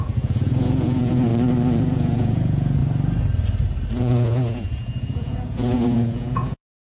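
Bee buzzing in flight: a wavering drone that swells and dips a few times, then cuts off abruptly near the end.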